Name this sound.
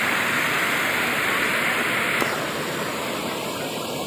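waterfall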